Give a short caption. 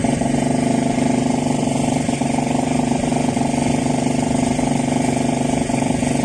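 An engine running steadily at one constant speed: an even, unbroken drone whose pitch does not change.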